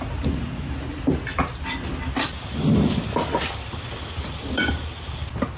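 A serving spoon clinking and scraping against a stainless steel pot and plates as cooked food is dished out, with a few sharp clinks, the loudest about a second and a half and four and a half seconds in.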